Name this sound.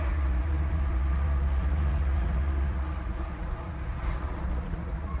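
vehicle engine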